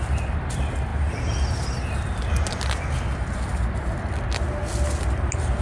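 Cilantro (coriander) plants being pulled up from the soil by hand, a rustling of leaves and stems with scattered small snaps and clicks as the roots tear free, over a steady low rumble.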